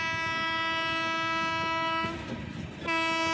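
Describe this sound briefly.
Train horn blowing one long held note.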